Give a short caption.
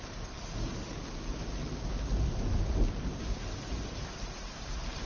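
Steady rain hissing, with thunder rumbling several times.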